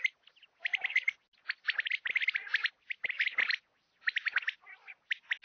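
Common quail calling: quick clusters of short, high chirping notes, broken by brief pauses.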